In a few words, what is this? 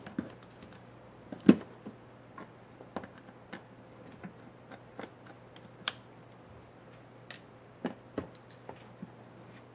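laptop parts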